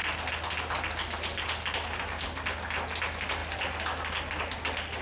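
Audience clapping: a dense, irregular patter of hand claps over a steady low hum.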